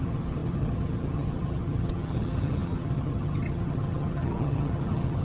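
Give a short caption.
Steady low background hum of room noise.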